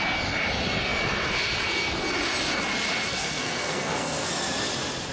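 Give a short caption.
Airbus A320 jet airliner on low final approach, passing overhead with steady jet engine noise and a high whine.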